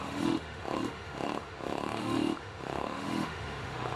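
Yamaha Xeon 125's liquid-cooled single-cylinder four-stroke engine idling steadily. It runs smooth, without the tek-tek knock it had before a new piston was fitted.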